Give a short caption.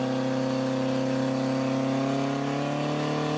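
Portable fire pump's engine running steadily at high revs as it drives water through the attack hoses.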